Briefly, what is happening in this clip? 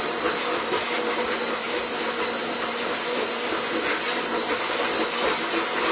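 Steady background hiss with a faint low hum, no distinct event.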